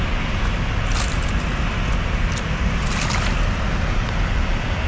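A hooked small dourado splashing at the water's surface in short bursts, about a second in and again around three seconds in, over a steady low rumble.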